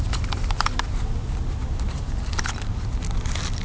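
A phone holder's cardboard box and its contents being handled and opened by hand: scattered clicks and rustles of the box flap and plastic packaging, over a steady low rumble.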